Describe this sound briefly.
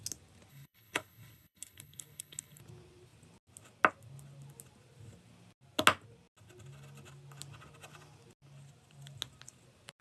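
Plastic cosmetics being handled: light clicks and clattering of plastic cases, caps and bottles against an acrylic makeup organizer, with two longer rattling stretches and several sharp single clicks.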